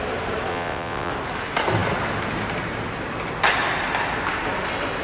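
Ice hockey rink ambience with two sharp knocks about two seconds apart, the second louder and ringing on: puck or stick strikes during play.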